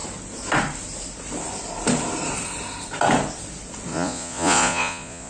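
Several separate knocks and clunks as an office chair is handled, turned over and set upright on its five-star base and casters; the loudest knock comes a little after two and a half seconds in.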